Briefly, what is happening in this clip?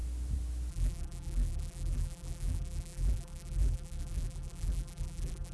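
Steady low electrical hum with a regular throbbing pulse and no game or crowd sound: noise on the audio track of an old videotape transfer.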